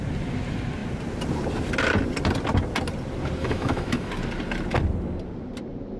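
Steady low road rumble inside a moving car, with a handful of sharp, irregular clicks and knocks in the middle; the rumble drops away near the end.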